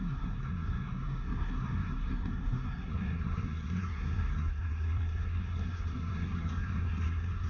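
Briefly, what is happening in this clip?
Motorcycle engines running at low road speed while riding, a steady low rumble.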